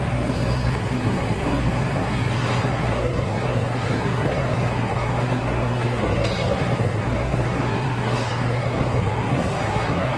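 Steady low rumble of a large exhibition hall's background noise with faint voices mixed in, cutting off abruptly near the end.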